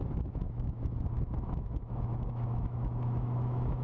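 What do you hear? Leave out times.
Mazdaspeed Miata's turbocharged 1.8-litre four-cylinder engine pulling hard on track, heard from the open cockpit over rushing air.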